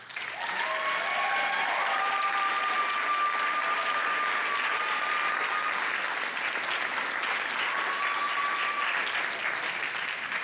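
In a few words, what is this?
audience applause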